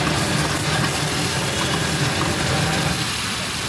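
Chicken masala gravy cooking in a pan over a flame: a steady low rumble with the gravy sizzling and bubbling as it is stirred, thinning a little near the end.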